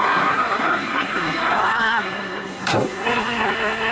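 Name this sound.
bang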